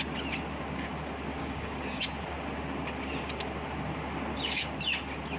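Budgerigar giving short, sharp chirps: a few scattered calls, with a louder pair about one and a half seconds in and near the end, over a steady low hum.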